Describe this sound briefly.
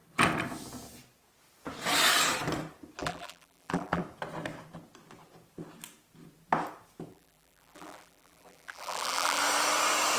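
Heat gun blowing hot air at a computer motherboard to soften its solder so the components can be pulled off.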